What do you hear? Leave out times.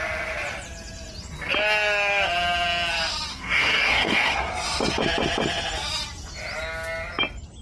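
Farm animals bleating in a string of calls, some with a rapid fluttering pulse.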